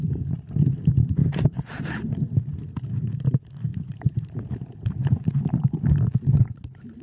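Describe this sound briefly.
Muffled underwater rumble of water churning against a moving camera, with a few short bubbly bursts.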